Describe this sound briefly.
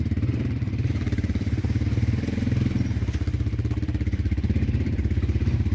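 ATV (quad bike) engine running steadily as it is ridden, with small rises and falls in engine speed.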